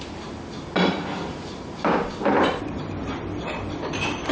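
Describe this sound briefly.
Ceramic plates and a bowl clattering as they are set down on a table.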